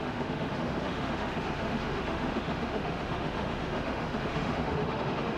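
Hired motor launch's engine running steadily as the boat cruises, a rough, fast-pulsing low rumble.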